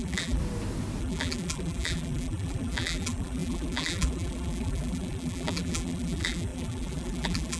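Computer mouse buttons clicking, about a dozen sharp clicks at irregular intervals, some in quick pairs like double-clicks, over a low steady background hum.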